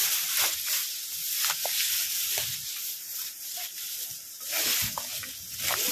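Footsteps rustling and crackling through dry leaves and brush as people walk downhill, irregular over a steady hiss.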